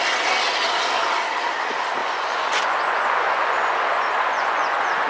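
LMS Black 5 4-6-0 steam locomotive No. 45407 on the move at a distance, heard as a steady rushing noise with no distinct exhaust beats.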